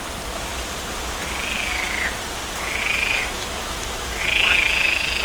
Moorlinse, Kleine Wiltbergstraße, Berlin Buch - frogs, Autobahn
frog concert at Moorlinse pond, noise of nearby Autobahn, a bit of rain and wind, an aircraft descending to Tegel airport, frogs compete in volume, than fade out
(SD702, Audio Technica BP4025)
Berlin, Germany, 12 June 2019, 23:00